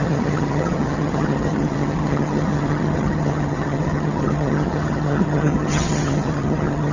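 Steady low rumble of a passenger train. About five and a half seconds in there is a short hiss, like air being let out.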